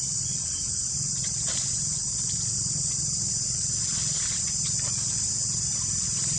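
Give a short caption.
Loud chorus of insects: a steady high-pitched drone that does not let up, over a low steady hum.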